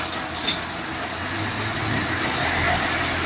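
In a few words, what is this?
vehicle engine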